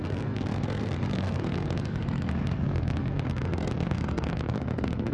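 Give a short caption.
Antares rocket's first stage, with two RD-181 kerosene engines at full thrust, in climb: a steady deep rumble laced with dense crackling.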